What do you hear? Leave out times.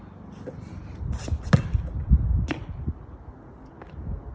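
A basketball bouncing on an outdoor hard court: a few separate thuds.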